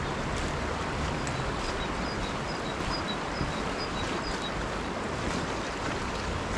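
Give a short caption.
Steady outdoor wind noise.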